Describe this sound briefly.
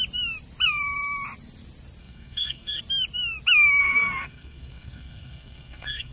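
Quail calling.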